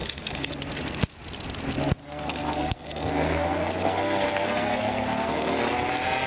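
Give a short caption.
1993 Dodge Stealth R/T's naturally aspirated 3.0-litre V6 heard from inside the cabin, driven hard on an autocross course.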